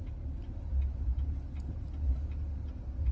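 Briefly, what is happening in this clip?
Steady low rumble of road and engine noise heard from inside a moving car.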